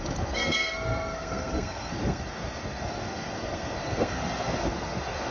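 Sea surf breaking and washing up a sandy beach in a steady rush. About half a second in, a short bell-like chime rings out and fades over about a second.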